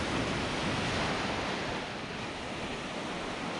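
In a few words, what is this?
ocean surf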